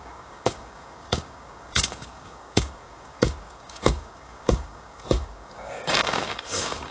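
Split log used as a mallet, knocking a wooden stake into the ground: eight sharp wooden knocks about two-thirds of a second apart, then a brief rustle.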